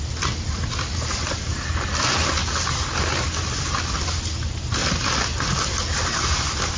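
Dry maple leaves rustling and pattering as they are tipped from a riding mower's grass-catcher bin into a paper yard-waste bag, in two spells about two seconds in and again about four and a half seconds in, with small clicks between.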